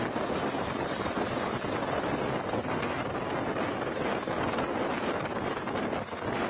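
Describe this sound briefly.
Light helicopter hovering close by: steady, loud rotor and engine noise mixed with heavy wind buffeting on the microphone from the rotor downwash.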